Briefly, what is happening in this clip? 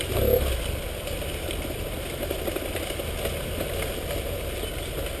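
BMW F650GS/F800GS parallel-twin adventure motorcycle running at a steady, low pace over a rough dirt track.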